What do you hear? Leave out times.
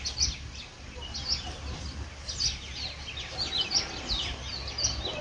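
Small birds chirping, with many short, quick high calls scattered throughout over a faint low rumble.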